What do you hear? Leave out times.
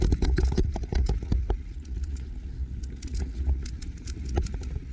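YT Capra mountain bike riding down rocky dirt singletrack: tyres crunching over gravel and rocks with constant clicks and rattles from the bike, over a steady low rumble of wind on the microphone.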